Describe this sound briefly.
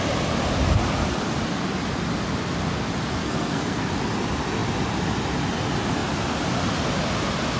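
Steady rushing of a waterfall cascading down rock.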